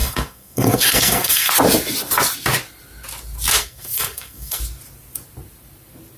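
Paper rustling and sliding as loose planner pages are moved across a desk, then a few light ticks and crinkles as a floral sticker strip is handled and lined up on the page.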